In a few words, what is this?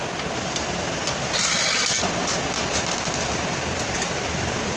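impact wrench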